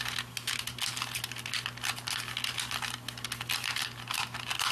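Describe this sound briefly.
2x2 Rubik's cube being scrambled by hand.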